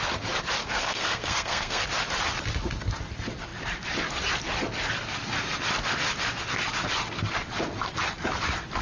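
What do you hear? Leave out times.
Gloved hands rubbing seasoning into a split raw pig carcass.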